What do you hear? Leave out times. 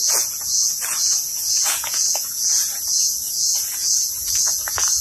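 Crickets chirping in the forest.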